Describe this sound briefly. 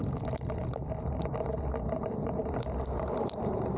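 Electric Tesla Model 3 driving on rain-soaked pavement, heard from a camera mounted outside the car: a steady tyre hiss and road rumble with wind on the microphone.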